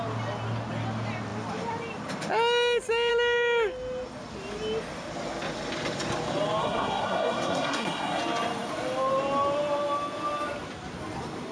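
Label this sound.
horn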